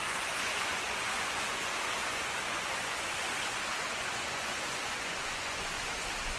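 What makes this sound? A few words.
waterfall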